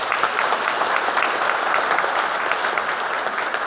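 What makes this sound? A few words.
applause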